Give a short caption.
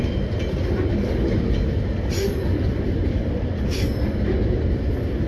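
Freight train's loaded container flat wagons rolling past close by: a steady rumble of wheels on rail.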